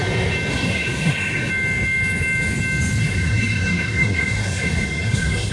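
A freight train of covered hopper cars rolling past at speed: a steady heavy rumble of wheels on rail with clickety-clack, and thin high ringing tones held over it.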